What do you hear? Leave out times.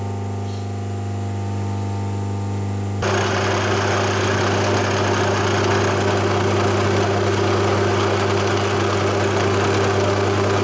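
Drilling machine spindle running with a steady motor hum.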